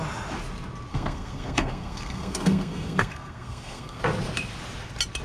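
A large canvas umbrella being hauled out of a steel dumpster: the fabric rustles and the pole knocks and scrapes against the metal in a few sharp clanks.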